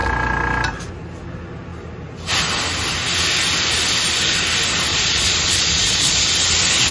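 Airbrush spraying paint onto a fishing lure: a steady hiss of air that stops about a second in, starts again about two and a half seconds in and runs until just before the end. A faint steady whine sits under the first stretch of hiss.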